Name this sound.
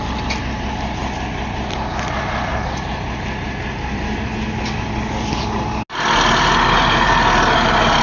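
diesel engine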